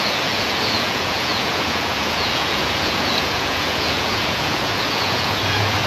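Steady hiss of rain falling outside an open window, even and unbroken, with faint short high chirps recurring through it.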